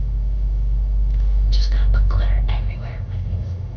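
A person whispering a few words for about a second and a half, over a low steady hum.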